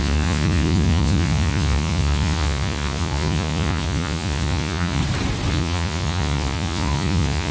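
Steady rushing noise with a low rumble underneath, with no single clear source standing out.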